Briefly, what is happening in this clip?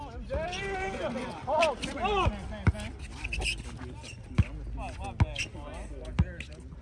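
A basketball being dribbled and bounced on asphalt, sharp bounces throughout.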